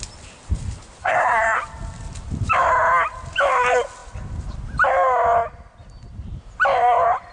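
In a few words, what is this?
dog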